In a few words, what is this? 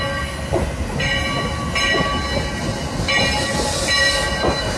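steam locomotive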